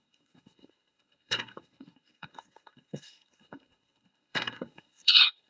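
Sped-up audio: a boy's voice pitched up into short squeaky yelps, with a high scream a little past the middle. A few sharp thuds come from the small ball hitting the door-mounted mini basketball hoop.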